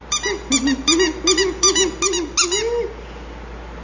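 A squeaky toy squeezed about nine times in quick succession, each squeak briefly rising and falling in pitch.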